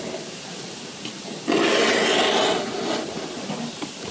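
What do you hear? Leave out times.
Sharp Stanley knife blade drawn along a metal ruler, slicing through leather in two cutting strokes.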